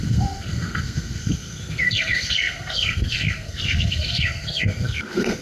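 A bird chirping: a quick run of short, high falling chirps from about one and a half to four and a half seconds in, over a faint low rumble, with a couple of sharp knocks near the end.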